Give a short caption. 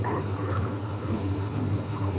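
Outdoor night ambience.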